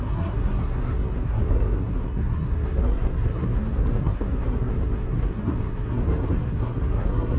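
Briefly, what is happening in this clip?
Nankai electric train running at speed, heard from behind the driver's cab.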